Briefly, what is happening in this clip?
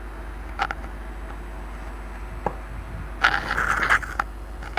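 Handling noise close to a phone microphone.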